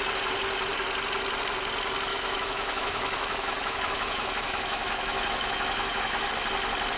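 Toyota 2AZ-FE 2.4-litre inline-four engine idling steadily, heard close up in the open engine bay. The sound stops abruptly near the end.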